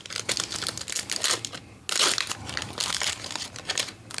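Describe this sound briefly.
Crinkling and tearing of foil trading-card pack wrappers as basketball card packs are opened and handled, in irregular short bursts.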